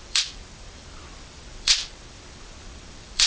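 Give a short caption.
Red Snap'r LI50 electric fence charger's high-voltage pulse sparking across a screwdriver laid over its terminals.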